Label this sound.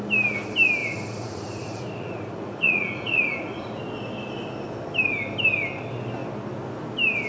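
bird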